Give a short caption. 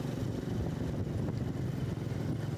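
Motorcycle riding steadily along a road, its engine running under a loud rush of wind on a microphone mounted on the bike.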